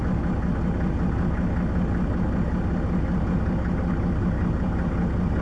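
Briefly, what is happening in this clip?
Vehicle engine idling steadily.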